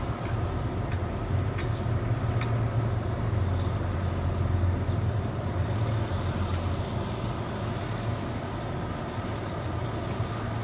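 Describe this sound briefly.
Bucket truck's engine idling steadily.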